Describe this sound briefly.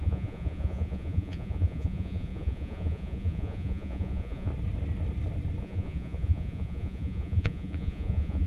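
Steady low rumble inside an Airbus A320's cabin during descent: engine and airflow noise heard beside the wing, with a faint click or two.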